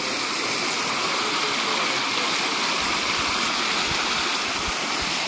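Shallow stream rushing and splashing over rocks in small rapids, a steady even rush of water.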